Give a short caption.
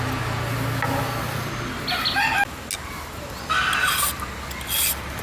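A knife cutting broccoli florets on a wooden cutting board with a few sharp taps.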